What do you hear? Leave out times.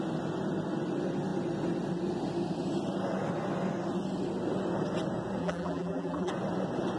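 Steady mechanical drone of an airliner and its ground equipment at the stand on an airport apron.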